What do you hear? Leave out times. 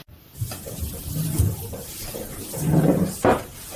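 Hands handling raw chicken strips in a glass mixing bowl: soft, uneven rustling and handling noise.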